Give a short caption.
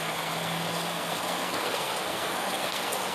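Heavy rain pouring steadily onto the ground and nearby surfaces, a dense even hiss with no thunder.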